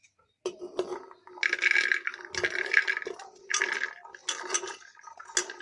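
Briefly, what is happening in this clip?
Soaked chickpeas being stirred and rubbed by hand in water in a stainless steel bowl.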